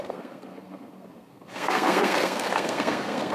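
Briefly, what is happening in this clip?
Porsche Cayenne's tyres crunching over a loose gravel and dirt track, with a dense crackle of stones.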